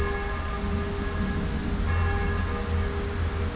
nettersheim, kirchglocken, bahn- und flugverkehr
nettersheim am abend, kirchglocken, schritte im verharschten schne, vorbeifahrt der bahn, flugverkehr
soundmap nrw
social ambiences/ listen to the people - in & outdoor nearfield recordings